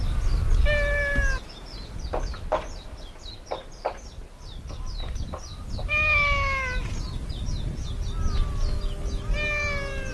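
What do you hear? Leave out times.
Domestic tabby-and-white cat meowing several times, each meow arching and falling in pitch.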